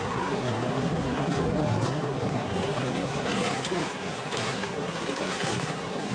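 Road noise heard inside a moving vehicle on a wet, muddy dirt road: a steady rumble of tyres and engine, with a few scattered light ticks.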